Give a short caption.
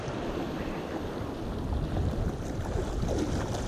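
Breaking surf washing over the shore, with wind rumbling on the microphone.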